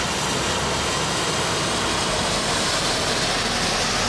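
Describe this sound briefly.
Steady rain falling, an even hiss.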